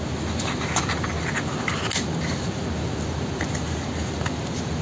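A few sharp clicks as a Samsung Galaxy S20 is pressed into a black phone case, the edges of the case snapping over the phone's frame; the loudest click comes about two seconds in.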